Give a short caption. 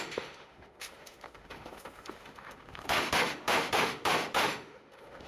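Handgun shots in rapid pairs and short strings.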